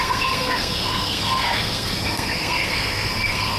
TaoMi 綠屋民宿, Nantou County - Early morning
Crowing sounds, Bird calls, Frogs chirping, Early morning
Zoom H2n MS+XY
29 April, ~06:00